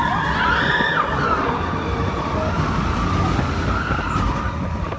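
Roller coaster riders screaming over the rumble of the coaster train and wind. Several overlapping screams are loudest in the first second, then one long wavering scream carries on.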